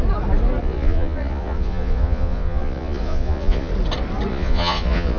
Brussels, Place Van Meenen, Brocante - Flea Market.
Saint-Gilles, Belgium, 22 May 2011, 10:11